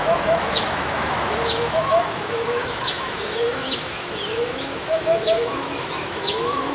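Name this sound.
hoopoe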